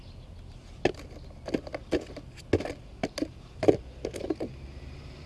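Trading cards being dropped by hand into a cardboard box: a quick, uneven run of about a dozen light taps and slaps over three or four seconds.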